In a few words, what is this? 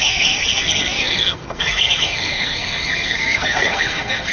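fishing reel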